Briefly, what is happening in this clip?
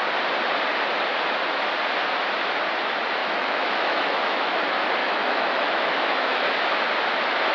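Ocean surf, a steady, even rush of water with no separate wave crashes standing out.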